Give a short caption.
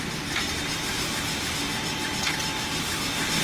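Maxi roll tissue rewinding line with its log saw running: a steady machine noise.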